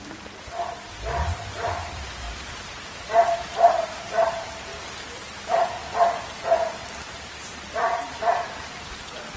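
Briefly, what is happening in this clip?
A dog barking faintly in short bursts of two to four barks, several times, over a steady hiss of light rain.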